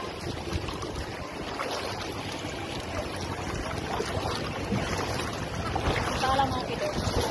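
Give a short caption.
Strong river current rushing over a shallow rocky bed, with wind buffeting the microphone in gusts. Faint voices come through now and then.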